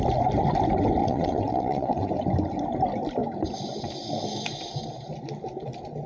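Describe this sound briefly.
A scuba diver breathing through a regulator underwater.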